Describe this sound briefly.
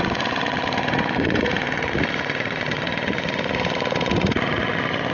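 Kubota ZT155 power tiller's single-cylinder diesel engine running steadily as the tiller pulls its trailer through sticky mud, with occasional knocks.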